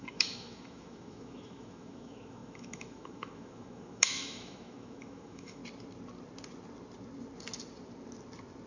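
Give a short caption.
Screwdriver tip and cable end clicking and scraping against the plastic housing of a BMW E36 ASC throttle actuator as the new cable's crimped ferrule is worked into it: a few sharp clicks.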